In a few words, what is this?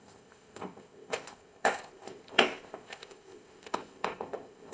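cordless drill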